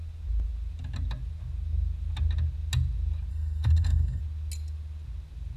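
A metal wrench clicking and clinking against the brake line fittings on a brake master cylinder: a few scattered, irregular metallic clicks over a steady low hum.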